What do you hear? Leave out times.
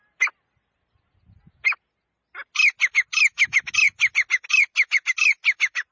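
Male grey francolin calling.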